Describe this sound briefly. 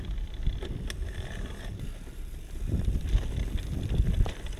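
Mountain bike on a rough off-road trail.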